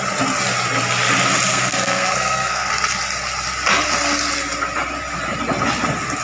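Hitachi Zaxis 110 excavator's diesel engine running steadily with a high steady whine as the boom and bucket move. One sharp knock comes a little past halfway.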